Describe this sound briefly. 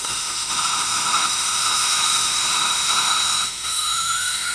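Dental surgical suction tip hissing steadily, with a steady whine from the implant drill motor as the implant site is drilled.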